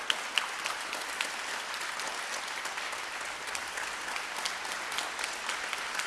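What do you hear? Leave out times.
Audience applauding.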